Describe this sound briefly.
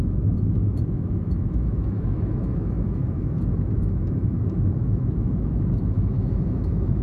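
Steady low rumble of a car driving along a paved road, engine and tyre noise.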